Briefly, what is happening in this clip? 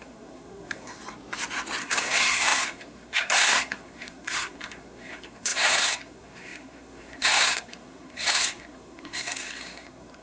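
Thread pulled through the sewing holes of paper signatures while a book is sewn with a French link stitch, heard as a series of about ten short, scratchy pulls, with paper rustling as the folded sheets are handled.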